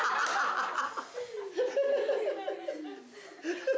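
A man laughing heartily in one long bout, breathy at first, then a rapid run of 'ha-ha' pulses that fall in pitch.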